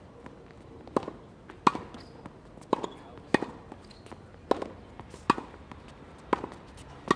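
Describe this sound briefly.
Tennis rally on a hard court.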